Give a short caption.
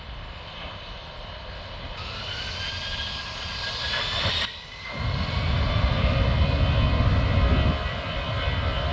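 Airbus A340-300's four CFM56 turbofan engines.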